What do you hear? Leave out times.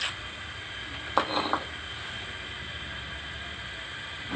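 Dry macaroni poured from a bowl into a wok of boiling water.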